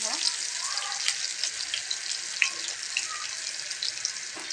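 Chopped onions and whole cumin seeds frying in hot oil in a frying pan: a steady sizzle with scattered crackles and pops.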